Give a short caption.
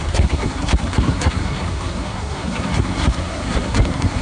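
2001 Honda Civic's exhaust at idle, heard at the tailpipe.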